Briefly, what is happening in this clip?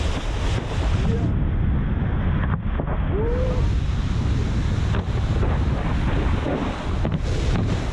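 Wind buffeting a small action-camera microphone and water rushing and spraying as wakeboards carve across the lake, in a loud, steady wash of noise that changes sharply at shot cuts. A few short yells rise and fall over it.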